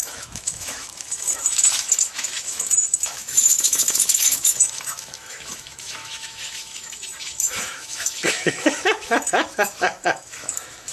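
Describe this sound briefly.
Two dogs play-fighting over a squeaky-free plush toy, making short barks and whines, with scuffling paws on crusted snow.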